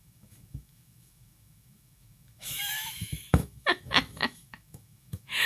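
Close breathing near the microphone: a breathy exhale about two and a half seconds in and an inhale near the end, with a run of sharp clicks from hands handling the embroidery hoop and floss in between; otherwise quiet room tone.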